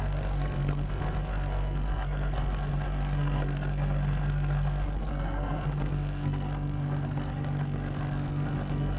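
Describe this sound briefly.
Diesel engine of heavy construction equipment running steadily at constant speed, heard close up, with a slight change in tone late on.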